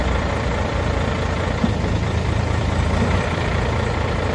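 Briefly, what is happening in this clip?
Mercedes-Benz Actros 2541 truck's diesel engine running steadily while it powers the Palfinger PK44002 loader crane's hydraulics as the boom extends and swings.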